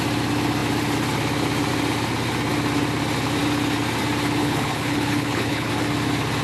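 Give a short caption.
Horizontal single-cylinder diesel engine running steadily under load, driving a rice huller-polisher mill as paddy is fed through it.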